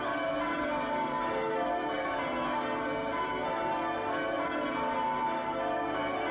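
Church bells ringing a continuous peal, many bells sounding over one another without a break: wedding bells.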